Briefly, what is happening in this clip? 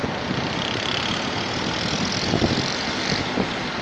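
Wind buffeting the microphone in uneven gusts over a steady hiss of distant city traffic.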